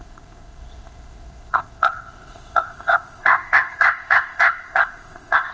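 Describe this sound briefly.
Turkey call imitating a hen.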